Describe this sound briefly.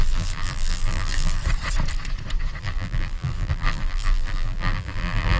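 Spinning reel cranked steadily by hand while reeling in a hooked fish, under continuous rustling and rubbing of jacket fabric against the chest-mounted camera and a low wind rumble, with a couple of short vocal sounds from the angler.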